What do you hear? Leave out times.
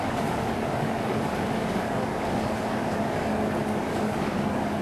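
Yokohama Seaside Line 2000 series rubber-tyred automated guideway train running along the guideway, heard from inside the car. Its running noise is steady, with a continuous low hum and a higher tone under it.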